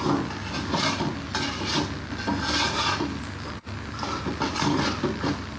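Wooden spatula scraping and knocking in uneven strokes against a brass pan as a thick ragi dough with jaggery is stirred and mashed, over a low steady hum.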